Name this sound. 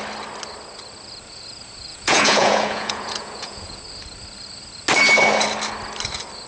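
revolver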